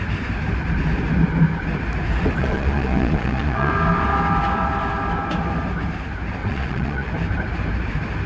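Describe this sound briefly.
Odakyu 3000-series electric train heard from the driver's cab as it leaves a station and runs along the line.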